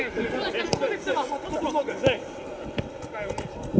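Players' voices calling and shouting across a football pitch, heard at a distance, mostly in the first half. A few short knocks of the ball being kicked sound between the calls.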